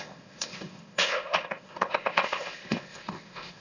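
Glassware clinking and knocking as a drink is poured from a glass decanter on a bar tray: a few separate clicks, a brief noisy splash about a second in, then a rapid run of small glass clicks.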